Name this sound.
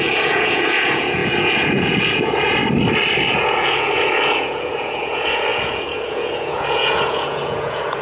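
engine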